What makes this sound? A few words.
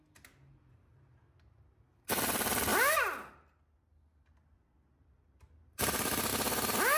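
impact wrench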